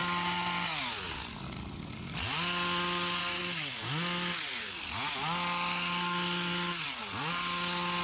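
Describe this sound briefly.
Stihl FS85 two-stroke trimmer engine driving a hedge trimmer attachment through shrubs, its throttle opened and eased off over and over.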